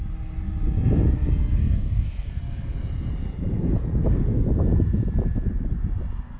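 Radio-controlled model plane's motor and propeller whining overhead, its pitch drifting slightly down as it passes. Wind buffets the microphone with a heavy, uneven rumble.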